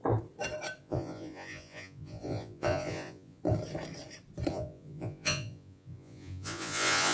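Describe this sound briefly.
Dishes and utensils clinking against a glass mixing bowl as small bowls are set down and a spoon is handled.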